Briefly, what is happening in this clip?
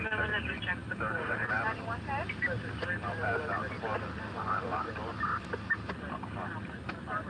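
Scanner radio chatter: dispatch voices over a small radio speaker.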